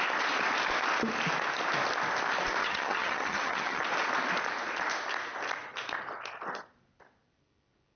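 Audience clapping for about seven seconds, then dying away and stopping.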